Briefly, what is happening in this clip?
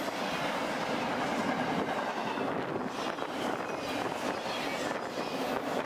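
Double-stack intermodal freight train, its container-laden well cars rolling past close by with a steady rumble and irregular clacking of wheels over the rail.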